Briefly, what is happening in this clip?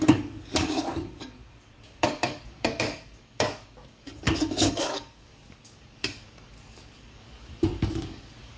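Ceramic plate clattering and scraping against the rim of an aluminium cooking pot as rice is knocked off the plate into the pot.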